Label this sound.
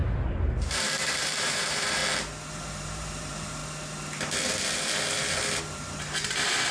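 welder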